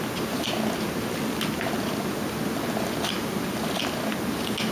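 Whittling knife paring chips off a basswood carving: short, sharp snicks at uneven intervals, about seven in five seconds, over a steady low rumble.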